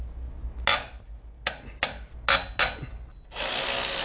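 A few separate sharp metallic clicks of a wrench on an exhaust bolt, then, near the end, a hand ratchet starts clicking rapidly and continuously as the loosened bolt is spun out.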